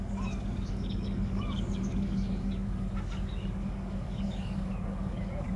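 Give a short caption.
Distant diesel locomotive running light, a steady low engine drone with a strong hum. Birds call and chirp over it.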